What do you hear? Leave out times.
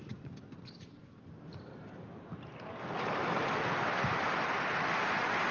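Tennis ball struck back and forth by racquets in a short rally.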